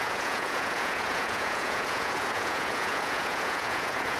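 A congregation applauding steadily: many hands clapping at once, some close by.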